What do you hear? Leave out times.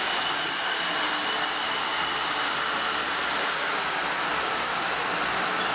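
Class 158 diesel multiple unit's underfloor diesel engines running as the train moves slowly along the platform: a steady rushing drone.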